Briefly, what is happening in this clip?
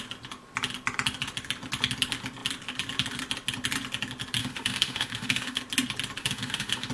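Fast, continuous typing on a Merisi Dodici mechanical keyboard with Cherry MX Brown switches on an aluminium plate and Linworks Olivetti keycaps: a dense, steady patter of keystrokes.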